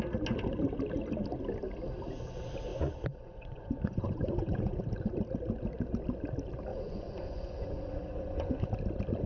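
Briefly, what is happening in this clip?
Underwater sound heard inside a shark-diving cage: water sloshing and bubbling against the camera.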